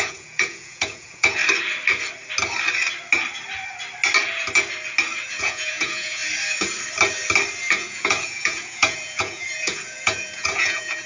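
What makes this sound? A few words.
stirring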